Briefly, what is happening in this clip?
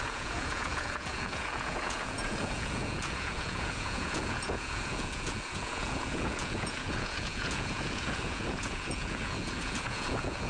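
Wind buffeting the camera microphone while riding a bicycle along a trail, mixed with the rattle and knocks of the bike over rough ground.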